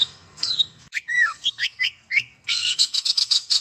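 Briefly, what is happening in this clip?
Long-tailed shrike (cendet) calling: a rapid string of sharp chirps and sweeping whistled notes.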